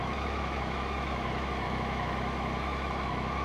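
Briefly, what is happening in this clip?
2015 Triumph Tiger 800 XCx's three-cylinder engine idling steadily, with a steady high whine on top.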